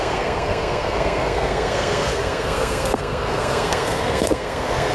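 A steady low rushing noise, with a sharp click about three seconds in and a quick run of three knocks a second or so later as a spinning rod and reel are handled.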